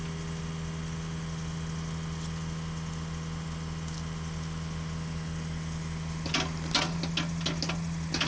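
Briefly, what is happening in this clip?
Ditch Witch MX502 mini excavator running steadily while its boom, arm and bucket are worked.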